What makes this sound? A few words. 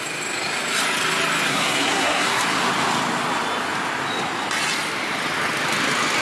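road traffic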